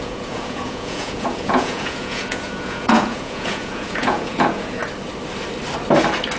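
Sharp knocks and taps on a wooden stool as a puppy and a kitten scuffle on its seat. The loudest knock comes about two and a half seconds in and another about five and a half seconds in, with lighter taps between.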